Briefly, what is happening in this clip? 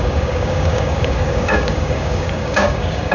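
A stainless steel sauté pan moved about on a gas burner's grate: a few sharp metal knocks.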